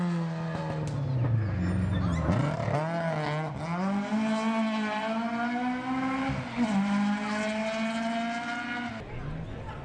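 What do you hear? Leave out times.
A rally car's engine being driven hard.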